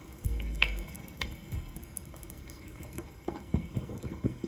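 Onion uttapam frying on a hot flat griddle: oil sizzling under the batter with scattered small pops and crackles, and one sharper pop about a second in.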